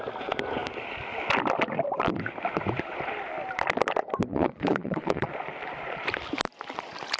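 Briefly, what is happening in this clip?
Seawater sloshing and splashing over a camera held at the water's surface, with many scattered sharp clicks.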